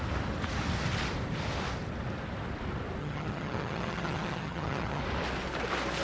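Wind buffeting an open camcorder microphone on the water, gusting up a few times over a low, steady rumble.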